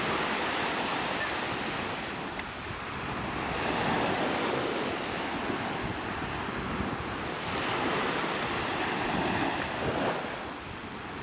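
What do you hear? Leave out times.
Small waves breaking and washing up the sand at the shoreline.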